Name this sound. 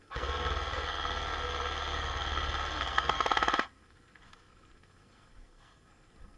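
airsoft gun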